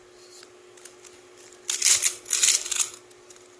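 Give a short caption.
Plastic mirror cube being turned by hand, its layers clicking and clacking in quick bursts of several turns at a time, with short pauses between the bursts.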